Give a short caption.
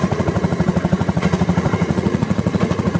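Fairmont M9 railroad motorcar's 8 hp Fairmont ROC two-stroke engine running steadily under way, a fast even putt-putt, with occasional sharp clicks.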